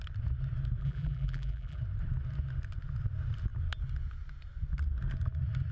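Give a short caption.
Strong typhoon wind buffeting the camera microphone as a steady low rumble, with rain and spray ticking on the camera.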